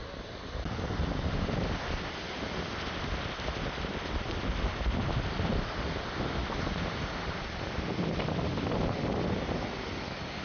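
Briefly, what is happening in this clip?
Sea surf breaking and washing over rocks, with wind buffeting the microphone in low rumbling gusts.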